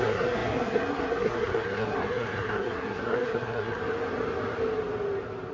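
Canister dust collector serving a downdraft sanding table, running with a steady hum and rush of air. It has just been switched on and holds steady, then dips slightly in pitch and gets quieter near the end.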